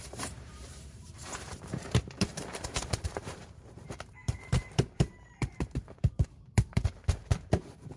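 An upturned styrofoam box packed with composted soil being knocked to shake the soil out onto concrete: a run of short, sharp knocks that come thick and fast in the second half.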